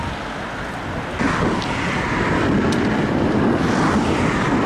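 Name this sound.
traffic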